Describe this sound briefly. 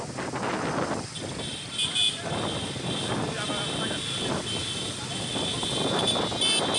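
Motorcycles riding together in a procession, with wind buffeting the microphone and voices over the noise.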